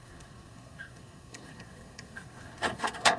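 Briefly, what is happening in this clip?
Steel wrench clinking and clanking against a gear puller as its centre bolt is turned to draw the crankshaft gear off a Ford 4.9-litre inline-six.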